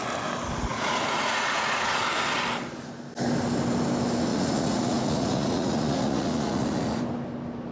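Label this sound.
hose water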